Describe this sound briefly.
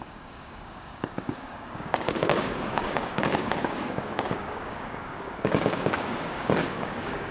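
Ground firework going off.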